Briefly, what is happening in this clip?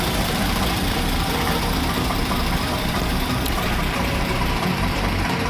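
Nissan truck's engine idling steadily.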